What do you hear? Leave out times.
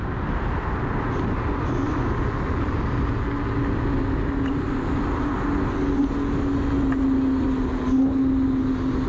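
Steady rush of wind over the camera microphone of a moving rider, with road traffic around.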